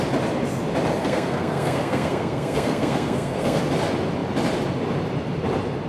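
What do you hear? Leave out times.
Long freight train passing at speed.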